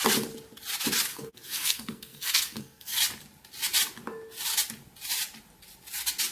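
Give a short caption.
Kitchen knife cutting a crisp peeled apple held in the hand.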